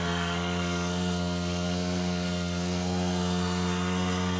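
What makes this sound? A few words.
brush cutter engine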